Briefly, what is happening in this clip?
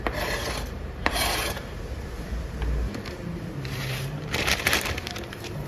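Kimchi being scraped off a cutting board into a pot of boiling broth: a few short rasping scrapes with small clicks.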